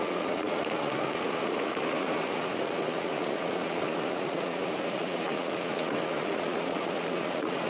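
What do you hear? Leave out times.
Steady road and tyre noise inside a car driving on a wet road.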